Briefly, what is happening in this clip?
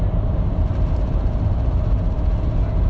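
Steady low road and engine rumble inside a car's cabin at highway speed.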